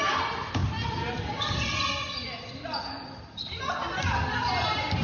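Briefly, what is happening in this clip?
Handball bouncing and being dribbled on a wooden sports-hall floor, a series of sharp echoing knocks, among players' and spectators' calls.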